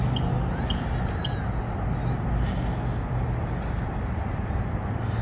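Steady city ambience: a continuous low hum of distant traffic, with faint voices of people nearby.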